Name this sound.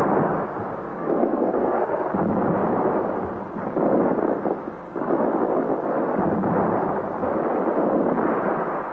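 fireworks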